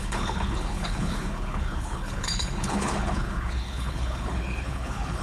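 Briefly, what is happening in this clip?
Empty glass beer bottles clinking in a cardboard case as it is carried and set down on a counter, over a steady low rumble.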